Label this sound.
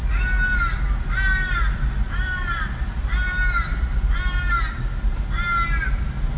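crow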